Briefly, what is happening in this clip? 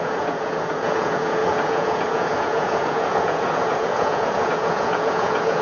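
Roan 9500 plastic bag-making machine running at about 60 per cent of its rated speed: a steady, rapid mechanical clatter over a constant hum.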